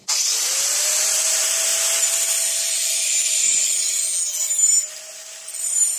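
Angle grinder starts up, its motor whine rising as it spins up. It then grinds the steel edge of a lawn mower blade clamped in a vise, a steady loud grinding hiss over the motor's whine, sharpening the bevel and working out deep nicks in the edge. The grinding is quieter for the last few seconds.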